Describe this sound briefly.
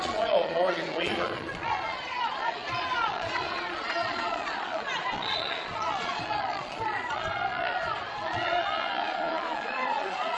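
Volleyball rally in a gym: the ball being struck and bouncing, over constant crowd and player voices, echoing in the hall.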